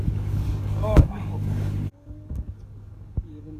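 A car's engine running steadily beside the open car, with voices and the knocks of bags being loaded. A sharp loud knock with a shout comes about a second in. Just after halfway the sound drops abruptly to the much quieter inside of the car, with a few words and a click.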